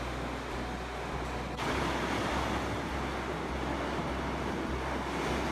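Sea surf surging into the rock cliffs and crashing, a broad rush of water that swells louder about two seconds in and holds.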